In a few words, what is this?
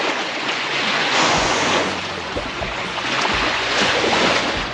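boat wake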